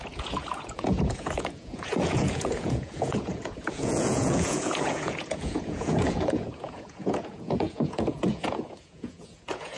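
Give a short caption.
A kayak being set down and launched from a sandy bank into shallow river water.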